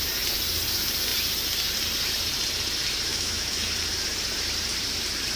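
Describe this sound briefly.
Outdoor background of insects droning steadily at a high pitch.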